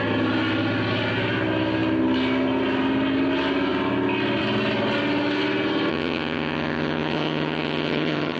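Piston-engine propeller aircraft running, a steady engine drone whose pitch drifts slowly up and down.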